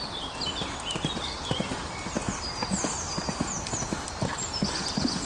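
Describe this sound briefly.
A horse cantering on an arena's sand footing.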